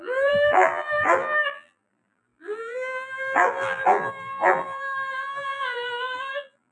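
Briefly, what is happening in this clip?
A dog howling in about five long, fairly level calls with pauses between them, broken by short barks.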